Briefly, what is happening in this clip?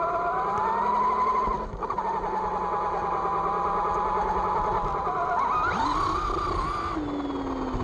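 Losi 22S short-course RC truck's electric motor whining, its pitch rising and falling with the throttle over steady tyre noise.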